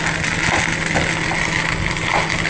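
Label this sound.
stirring food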